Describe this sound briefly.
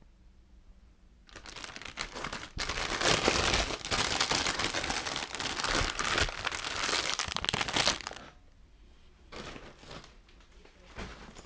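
Plastic packaging crinkling as it is handled.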